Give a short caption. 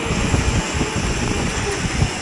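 Wind buffeting the microphone and the rumble of mountain-bike tyres on asphalt during a fast road descent.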